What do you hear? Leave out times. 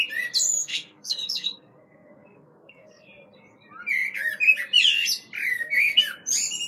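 European robin singing.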